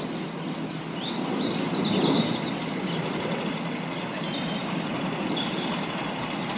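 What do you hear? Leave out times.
Diesel locomotive approaching, its engine a low rumble that grows steadily louder.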